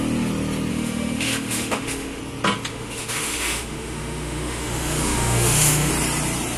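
Motor vehicles running past on the road: one engine fading away at the start and another swelling and fading about five to six seconds in. A few sharp clicks are heard in between.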